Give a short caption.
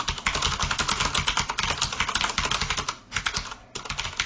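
Fast typing on a Corsair Strafe mechanical keyboard with Cherry MX Red linear switches.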